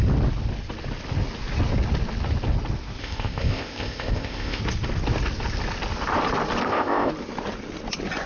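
Wind buffeting the camera microphone during a fast mountain-bike descent on a dirt singletrack, a low rumble with scattered clicks and rattles as the bike goes over bumps. A short hiss comes about six and a half seconds in.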